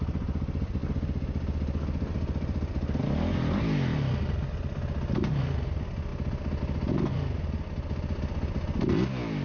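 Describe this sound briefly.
Several dirt bike engines running at idle.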